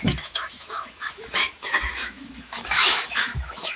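Soft whispering close to the microphone, with light taps, clicks and handling sounds of objects and a short hiss about three seconds in.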